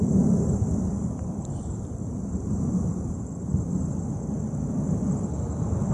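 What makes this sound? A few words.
insects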